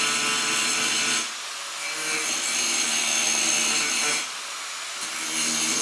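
Angle grinder grinding down a fresh weld on a steel bracket, a loud steady metal-on-metal grinding with a high ringing whine. It eases off twice, about one and a half seconds in and again around four and a half seconds in, then bites into the metal again.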